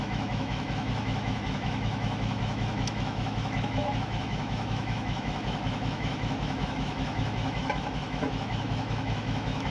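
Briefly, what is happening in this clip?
An engine running steadily at idle, a low even drone with a fast pulse, with a few light clicks over it.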